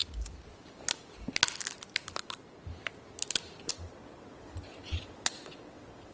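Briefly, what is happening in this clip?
Dead wood cracking and snapping as branches are handled and broken, with twigs and forest litter crunching underfoot. The cracks are scattered.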